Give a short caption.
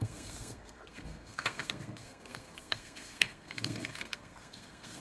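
A sheet of A4 paper being folded and creased by hand into a paper airplane: irregular rustling and crinkling, with sharp crackles as the folds are pressed flat.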